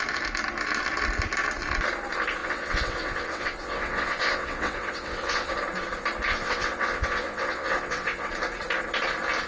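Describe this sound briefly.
Thin stream of tap water running and splattering, with a cat's quick lapping at the stream as fine rapid ticks.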